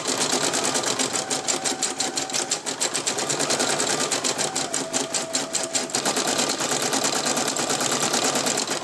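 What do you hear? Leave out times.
Brother NV2600 embroidery machine stitching at speed, a fast, dense chatter of needle strokes with a steady whine.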